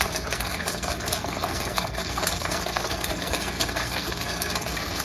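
Tomato sauce simmering in a frying pan, a faint steady bubbling with many small pops.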